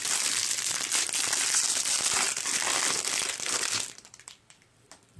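Clear plastic wrapping crinkling as it is pulled off a small fire starter, stopping about four seconds in.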